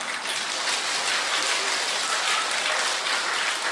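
An audience applauding, many people clapping at once in a steady, even spread of claps.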